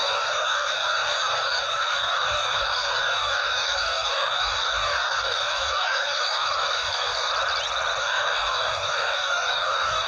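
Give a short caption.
Dense night chorus of frogs calling without a break, over a steady high trill.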